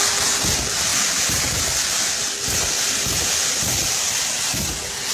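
Wind buffeting the microphone: a steady rushing noise with irregular low gusts.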